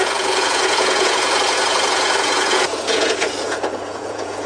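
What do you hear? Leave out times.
Drill press boring through wood with a Forstner bit: a dense cutting noise over the motor's steady hum.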